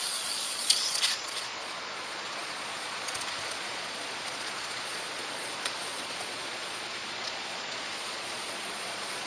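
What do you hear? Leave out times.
Märklin HO-scale model train running along the track, a steady rolling hiss and rattle from its wheels and pickup shoe.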